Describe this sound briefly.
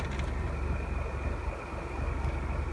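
Fishing boat's diesel engine running with a steady low drone, heard from on board.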